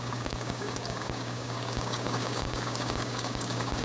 Sound effects > Other
Boiling water and chopping sounds in the kitchen
This recording captures the ambient sound of boiling water and knife chopping in a home kitchen. You can hear the bubbling of the water in the pot, along with rhythmic chopping on a cutting board. The atmosphere is natural and domestic, making it useful for cooking scenes, kitchen ambience, or realistic household Foley.